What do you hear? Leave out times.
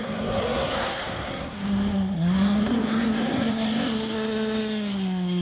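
13Motorsports Ultra4 Pegasus race buggy's engine revving as it drives off, in repeated short throttle blips that rise and fall in pitch.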